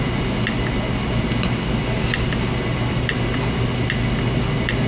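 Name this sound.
button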